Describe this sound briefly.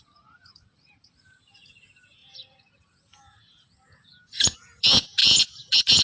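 Caged black francolin calling: three runs of short, loud notes in quick succession, over faint chirping of small birds.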